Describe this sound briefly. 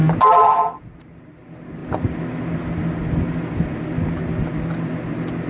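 Light metallic clicks and taps from a starter motor being handled and worked loose in a car's engine bay, over a steady low hum.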